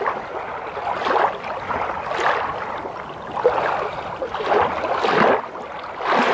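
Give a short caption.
Wind buffeting the microphone in gusts.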